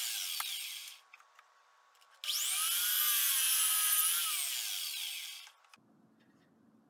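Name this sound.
miter saw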